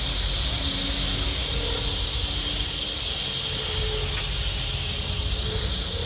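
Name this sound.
wind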